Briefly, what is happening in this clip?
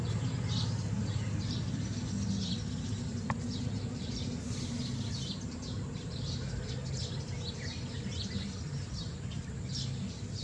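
Birds chirping, many short high calls throughout, over a steady low hum.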